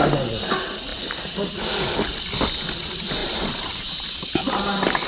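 Insects droning steadily at a high pitch, with a mountain bike knocking and rattling now and then over a rocky trail and a few brief voice sounds.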